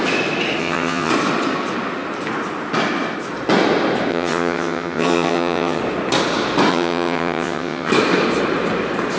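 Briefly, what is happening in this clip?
Tennis balls being struck by rackets and bouncing on an indoor hard court, irregular sharp hits that echo in the large hall.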